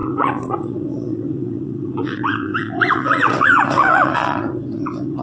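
Miniature pinscher puppy crying in high-pitched, arching yelps: two near the start, then a quick run of about eight in the middle. A steady low hum runs underneath.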